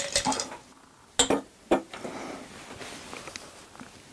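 A glass jar with ice in it set down on a table, giving two sharp knocks about a second and a half and one and a half seconds in. A short noisy sound comes first, at the start.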